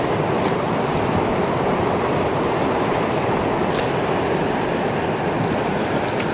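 Steady rush of a mountain river running over a shallow, rocky riffle.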